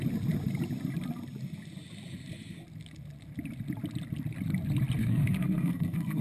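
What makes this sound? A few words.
scuba bubbles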